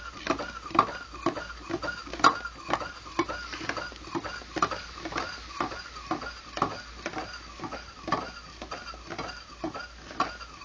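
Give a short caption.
Homemade Pringles-tube Stirling engine running at a steady speed, its moving parts giving a rhythmic squeak that rises and falls in pitch.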